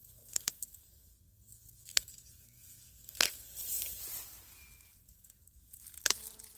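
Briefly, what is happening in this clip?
Dandelion stems snapping as they are picked by hand.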